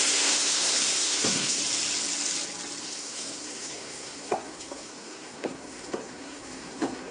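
Wet ground masala paste poured into hot oil in a frying pan: a loud sizzle that fades over about three seconds, then a wooden spatula stirring the paste with light taps and scrapes against the pan.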